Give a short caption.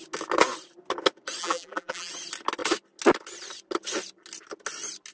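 Short bursts of a small cordless screwdriver spinning screws out of a cordless nailer's plastic housing, between clicks and clatter of screws, parts and tools being handled.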